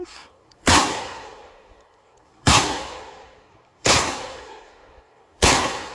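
Four shots from a JTS semi-automatic 12-gauge shotgun firing Winchester birdshot, about one and a half seconds apart, each with a fading echo. The gun cycles every round without a jam.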